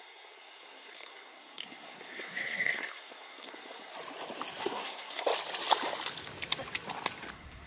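Fishing reel being cranked to bring in a hooked channel catfish, with irregular clicks and rattles from the reel and line. Wind buffets the microphone toward the end.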